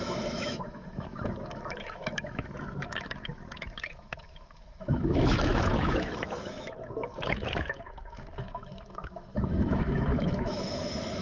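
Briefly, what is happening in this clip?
A scuba diver breathing through an Atomic regulator underwater.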